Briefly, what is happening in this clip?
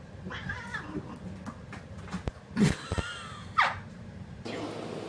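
Domestic cats caterwauling.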